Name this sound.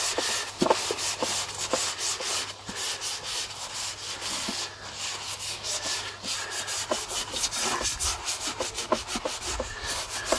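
wiping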